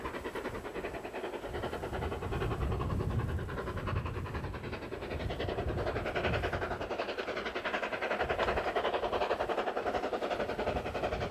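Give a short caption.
Steam locomotive hauling a train of coaches as it approaches.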